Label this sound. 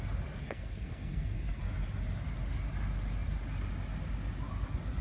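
outdoor ambience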